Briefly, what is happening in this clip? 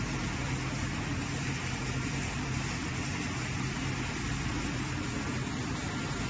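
Wood pellet production line machinery running: a loud, steady industrial hum and rushing noise from the plant's motors and conveyors, with a faint high steady whine.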